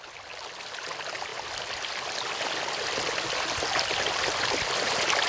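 Water lapping and trickling with fine splashy crackles, fading in gradually from silence.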